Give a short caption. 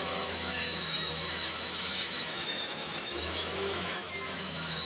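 Homemade table saw running and crosscutting plywood panels on a crosscut sled, a steady whine under the cutting noise.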